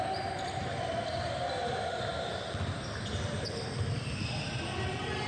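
Basketball bouncing on an indoor court during a game, with a few short high squeaks and a steady din of voices behind it.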